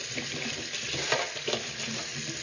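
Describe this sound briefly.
Tap water running steadily into a sink as freshly picked plums are washed by hand.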